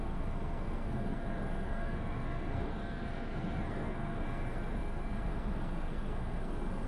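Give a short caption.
Helicopter in flight heard from inside the cabin with the side door open: the turbine engines and rotor running steadily as a dense, loud roar with a thin steady whine.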